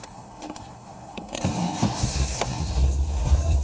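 Dual-carburetted 1600cc engine of a Porsche Speedster replica being started. It cranks briefly about one and a half seconds in, fires right up, and then runs steadily with a deep rumble.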